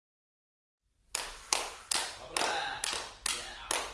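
Slow hand clapping in an empty cinema hall: about seven claps, a little over two a second, starting just over a second in after silence, each with a short echo off the room.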